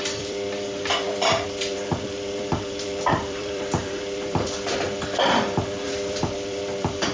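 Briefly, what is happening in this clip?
Samsung front-loading washing machine tumbling a load of clothes: a steady motor hum under irregular clanks and knocks in the drum.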